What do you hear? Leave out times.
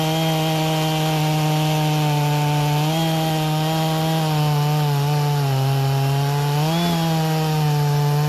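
Two-stroke chainsaw held at full throttle while cutting through a large round log. Its engine pitch sags repeatedly as the chain loads up in the cut.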